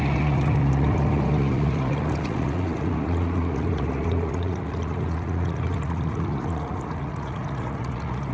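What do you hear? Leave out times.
Water pouring and trickling from a small pump-fed tabletop fountain into its basin.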